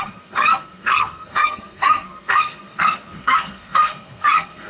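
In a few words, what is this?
dog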